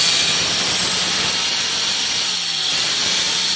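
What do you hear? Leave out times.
Handheld electric tile cutter running and cutting along a floor tile to rip off an 8 cm skirting strip: a steady motor whine over a high grinding hiss.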